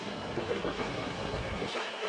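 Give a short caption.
A train passing close by at a steady speed, its wheels rumbling continuously on the rails, with a thin steady high-pitched whine over it.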